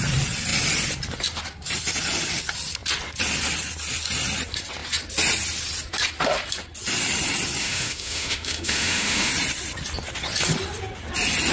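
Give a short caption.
Aerosol spray can hissing in repeated short bursts, with brief gaps between them as the nozzle is pressed and released.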